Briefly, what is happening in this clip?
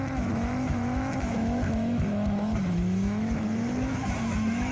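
Volvo 740 with a turbocharged B5234T five-cylinder engine on E85 and low boost, revving hard while it spins its rear tyres in a burnout, with steady tyre squeal. The revs rise and fall continuously.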